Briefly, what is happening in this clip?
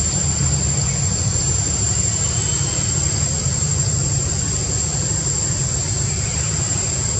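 Steady, high-pitched drone of forest insects such as crickets or cicadas, over a continuous low rumble.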